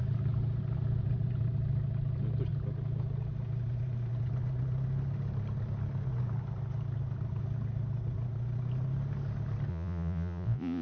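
Vehicle engine running at a steady speed, a constant low drone with no change in pitch. It cuts off abruptly near the end.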